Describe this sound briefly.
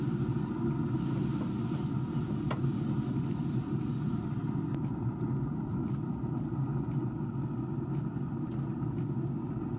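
A steady low rumble throughout.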